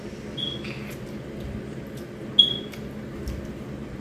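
Two short, high squeaky sucking sounds, a couple of seconds apart, as meat is sucked from a crab leg shell; the second is the louder. A few faint clicks and a steady low hum lie underneath.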